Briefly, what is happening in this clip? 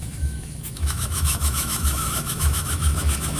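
Small brushed electric motor and plastic gearbox of a WPL C24 RC truck whining and rasping as it crawls up a muddy slope under load, easing off briefly a couple of times.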